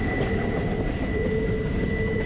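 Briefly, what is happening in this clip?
Passenger train coaches running along the track, heard from an open doorway.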